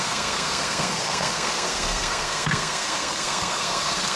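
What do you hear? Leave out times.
Steady rushing hiss of a waterfall splashing down.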